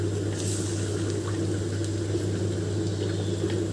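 Coconut-milk curry gravy heating in a pan, gently bubbling with a few soft pops over a steady low hum.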